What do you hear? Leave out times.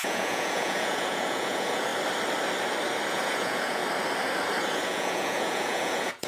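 Hand-held gas blowtorch burning with a steady hiss as its flame chars a wooden hatchet handle.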